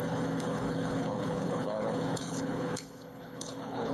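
A steady machine hum with a few light clicks and scrapes of a plastic rice paddle against a rice cooker's inner pot as cooked rice is fluffed. The hum cuts out suddenly about three seconds in and slowly comes back.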